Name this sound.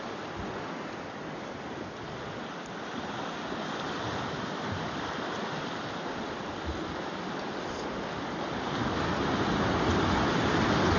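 ocean waves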